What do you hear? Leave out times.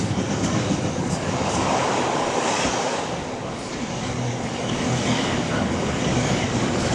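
A long container freight train passes close by, its wagons' wheels clacking over the rail joints in a steady rhythm.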